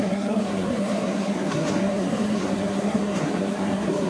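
A steady hum with a constant low drone and a few fixed higher tones, unchanging throughout.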